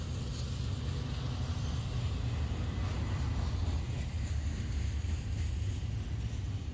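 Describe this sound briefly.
Double-stack intermodal container train rolling past at close range: a steady, loud rumble of the well cars' wheels on the rails.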